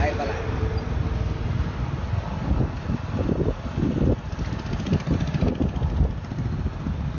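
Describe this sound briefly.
Riding on a motorcycle: wind rushing over the microphone, with the bike's engine and street traffic underneath.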